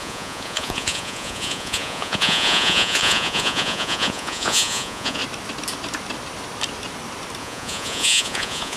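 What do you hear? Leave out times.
Dry leaf litter on the forest floor rustling and crackling as small birds move about in it.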